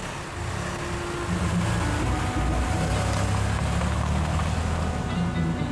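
A car engine running as a sedan pulls away and drives off: a steady low rumble that builds about half a second in and holds.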